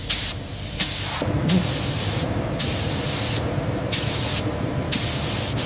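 Gravity-feed compressed-air spray gun spraying paint in short hissing bursts, roughly one a second, each under a second long, over a steady low hum.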